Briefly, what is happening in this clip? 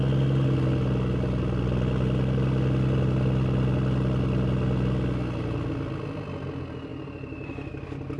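Electric motors and gearboxes of a Huina remote-control toy excavator running as the boom, arm and bucket work. The pitch rises and falls in long swells, over a higher whine that slides up and down.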